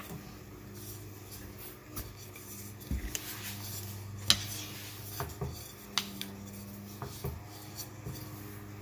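Pizza dough being rolled out on a counter: soft rubbing and scraping with a few light knocks, over a steady low hum.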